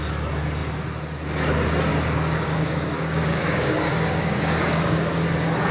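Tour bus on the move: a steady low engine drone under road and wind noise, which grows louder about one and a half seconds in.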